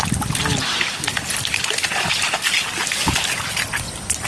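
Quick clicks, light splashes and rustling as small fish are jerked out of a weedy pond on bamboo poles and flap on the grass, with a brief voice-like sound about half a second in.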